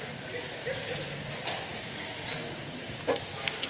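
Small clicks and knocks of a laptop and its cable being handled and plugged in, with a sharper knock a little past three seconds in and a few more quick clicks near the end, over low room murmur.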